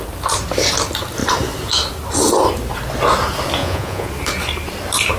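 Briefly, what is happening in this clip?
Close-up eating sounds of people eating rice and curry by hand.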